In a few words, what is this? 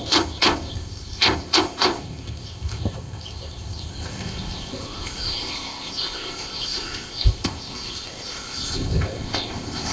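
goat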